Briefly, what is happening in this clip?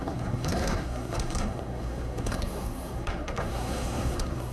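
Socket ratchet clicking in short, irregular runs while tightening the mounting bolts of a motorcycle's front brake caliper.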